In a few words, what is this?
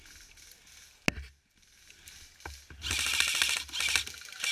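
airsoft gun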